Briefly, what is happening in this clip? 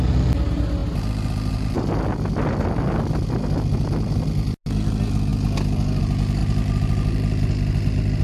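Snowmobile engine idling steadily.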